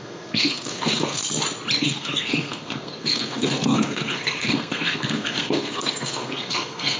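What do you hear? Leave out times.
An Akita chewing and gnawing at a small object.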